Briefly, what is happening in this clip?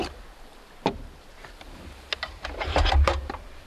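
Off-road vehicle driving over a rough track: a low rumble with irregular knocks and rattles from the body and loose gear.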